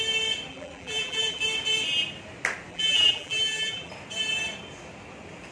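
A vehicle horn sounding in a run of short toots, about eight of them over four and a half seconds, each on one steady pitch. A single sharp click falls about halfway through.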